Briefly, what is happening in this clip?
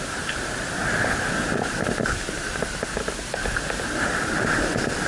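Skis moving over snow with a faint steady hiss, and scattered soft knocks a few times.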